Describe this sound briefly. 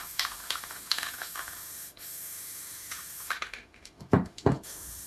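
Aerosol spray paint can hissing in long sprays, with fast crackling clicks through the hiss and a few short breaks. A few knocks and clicks of handling come before the spraying starts.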